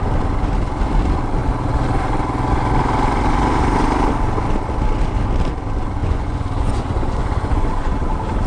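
Royal Enfield Himalayan's 411 cc single-cylinder engine running steadily, a constant low rumble.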